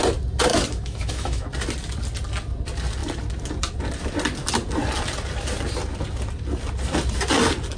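A cardboard box being opened and unpacked by hand: cardboard flaps and packing rustling and scraping, with a few sharp knocks and clicks, the loudest about three-quarters of the way through.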